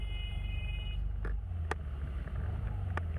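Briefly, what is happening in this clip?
Steady low engine and wind rumble from a camera riding on a two-wheeler in city traffic.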